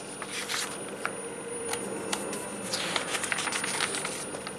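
Glossy catalogue pages being handled and turned, rustling in two stretches about a second in and around three seconds in, with small clicks of paper. A thin, steady high-pitched whine runs throughout, a recording glitch.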